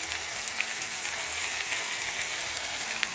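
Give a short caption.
Grated raw potato rösti mass sizzling in hot oil in a frying pan: a steady hiss with a couple of small pops.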